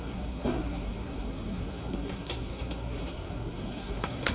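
Steady low background hum with a few short, light clicks and knocks scattered through it.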